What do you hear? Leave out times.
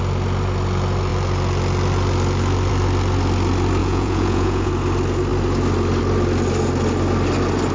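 Sonalika DI 32 RX tractor's diesel engine running steadily under load as it drives a rear-mounted rotavator through the soil.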